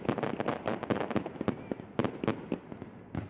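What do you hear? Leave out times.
Fireworks display in a continuous barrage.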